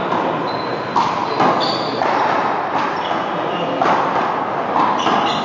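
Rubber ball being struck by paddles and hands and hitting the wall and floor in a fast one-wall paddleball/handball rally: sharp smacks about two a second, each echoing in the hall, with short high squeaks between them.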